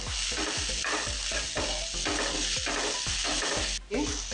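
Chopped onions and tomatoes sizzling in oil in a non-stick frying pan while a spatula stirs them, its strokes scraping and tapping against the pan about twice a second.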